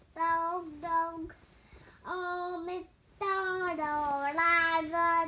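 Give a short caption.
A young child singing in held, high notes, phrase after phrase, with a few short pauses.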